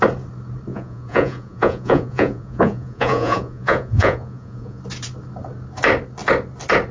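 Kitchen knife chopping vegetables on a wooden cutting board: irregular sharp knocks on the board. A brief scraping sound in the middle as the cut pieces are tipped off the board, then a quicker run of louder chops near the end.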